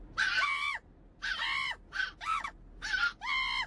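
Chihuahua puppy yelling: a run of about six high-pitched yowls, each arching up and then down in pitch, with short gaps between them.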